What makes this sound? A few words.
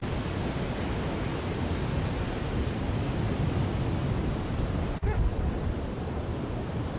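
dog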